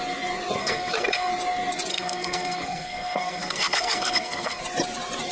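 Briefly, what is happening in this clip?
Hand tools working on an engine during teardown.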